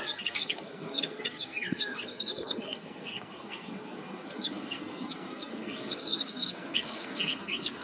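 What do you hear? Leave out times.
Blue-tailed bee-eaters calling: a busy, overlapping chorus of short, rapidly repeated high chirps and rolling trills from several birds.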